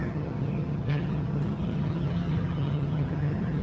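Motor vehicle engine running, a steady low rumble.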